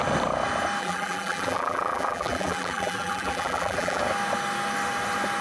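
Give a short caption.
Hand sanding of a wooden knife handle up against the metal bolster: short, scratchy rubbing strokes of abrasive on wood, coming in bouts, over a steady hum.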